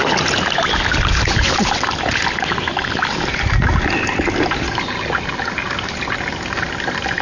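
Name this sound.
stream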